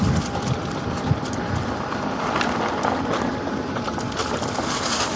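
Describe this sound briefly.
Mountain bike with a 52 V 3000 W electric conversion kit ridden fast over grass and dirt: steady tyre and frame rattle with scattered clicks, and a faint steady motor whine.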